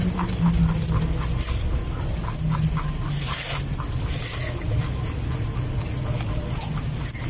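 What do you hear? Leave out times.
Rabbit chewing a fresh green plant stalk: a quick, irregular run of faint crisp crunching nibbles.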